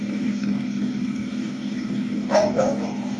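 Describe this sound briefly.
Radio-controlled King Tiger tank model driving, with a steady low mechanical drone.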